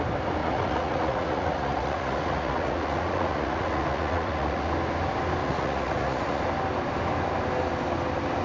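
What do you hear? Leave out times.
Heavy diesel earthmoving machinery running steadily under work, its engine note holding with small shifts.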